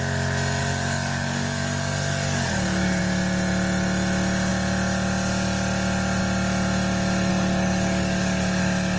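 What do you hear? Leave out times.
Car engine revved hard and held at high revs through a burnout while the rear tyres spin and smoke.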